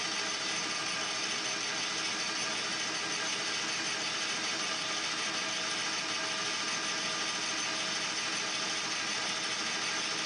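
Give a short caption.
Metal lathe running, its cutting tool turning down the outside of a metal tube: a steady machine whine with several constant tones over the noise of the cut.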